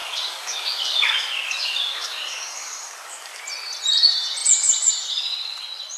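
Several birds chirping and singing, a mix of short calls and trills, busiest about two-thirds of the way through and fading out near the end.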